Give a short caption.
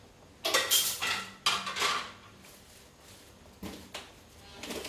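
Metal kitchenware clattering.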